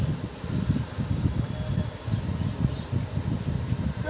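Low, unsteady rumble of air buffeting the microphone, with no other clear sound above it.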